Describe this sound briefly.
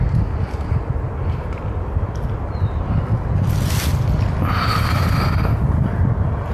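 Steady low rumble of distant motorway traffic, with a few sniffs and breaths close to the microphone.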